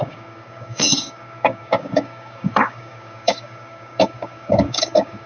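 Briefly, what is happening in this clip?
Irregular knocks and clinks of metal band-saw parts and hand tools being handled and set down while a Milwaukee portable band saw is taken apart, over a faint steady hum.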